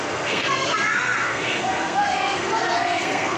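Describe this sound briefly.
A crowd of young children at play: many high voices chattering and calling over one another at once, without a break.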